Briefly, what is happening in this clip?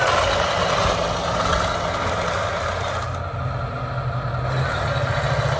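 Electric RC conversion of a 1/12 diecast Dongfanghong 54 crawler tractor driving on concrete: its small electric drive motor and gearbox whine steadily while the link tracks clatter over the ground.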